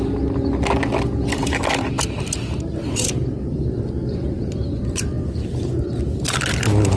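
Scattered knocks, scrapes and crackles from landing and handling a freshly caught snakehead fish, the loudest about two seconds in and again near the end, over a steady low rumble.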